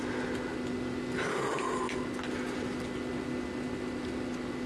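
A steady electrical hum fills a small room, with a brief rustle about one and a half seconds in and a few faint clicks as a Nikkor zoom lens is turned over in the hands.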